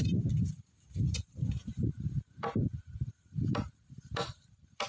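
Repeated chopping strikes into wood from a hand tool, about one stroke a second, each a sharp crack over a duller thud, as when trimming a wooden post.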